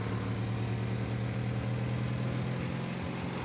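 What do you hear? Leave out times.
Briggs & Stratton opposed-twin engine on a Murray garden tractor running at part throttle on a rebuilt Nikki carburetor.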